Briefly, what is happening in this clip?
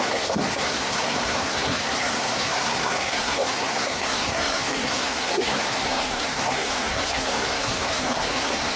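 Steady rush of running water.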